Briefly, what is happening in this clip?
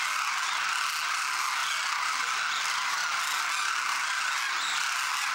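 A huge flock of demoiselle cranes calling all at once: a loud, steady din of many overlapping calls that blend into one continuous chorus.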